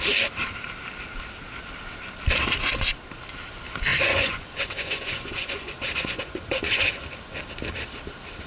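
Irregular puffs and rustles close to the microphone, one every second or two, with a few sharp knocks about two and a half seconds in.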